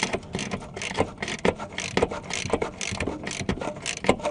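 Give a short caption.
Hand ratchet wrench clicking in bursts of rapid clicks with short pauses, tightening hardware during a diesel bunk heater install.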